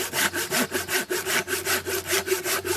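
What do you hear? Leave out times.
Bow saw cutting through a dead branch for firewood.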